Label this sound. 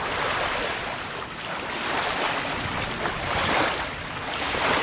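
lake waves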